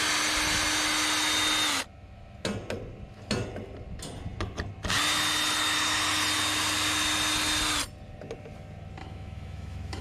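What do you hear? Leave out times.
Craftsman cordless drill running at a steady speed, backing out the screws that hold a refrigerator's condenser coil.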